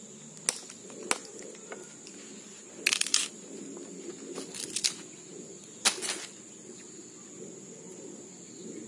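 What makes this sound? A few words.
knife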